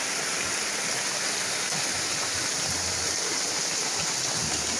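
Heavy rain falling steadily, a constant even hiss.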